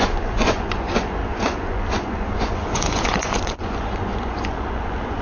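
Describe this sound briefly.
Doritos tortilla chips crunching as they are bitten and chewed.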